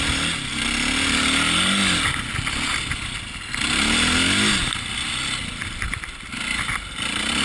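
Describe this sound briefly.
KTM 450 XC-W dirt bike's single-cylinder four-stroke engine, revving up and easing off again and again as the rider works the throttle on a snowy trail.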